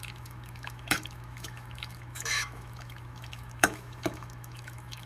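A spoon stirring marinated chicken cubes in a white bowl: a wet squelch of the coated meat about halfway through, and three sharp clicks of the spoon against the bowl.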